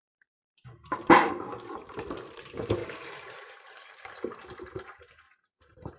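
Wet pieces of peeled cassava tipped from a steel bowl into a perforated steel steamer: the pieces slide and clatter onto the metal with water splashing for about four seconds. A sharp knock comes just after it starts, and a last small knock near the end.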